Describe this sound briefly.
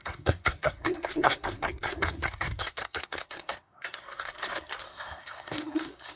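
Wire balloon whisk beating batter in a stainless steel bowl.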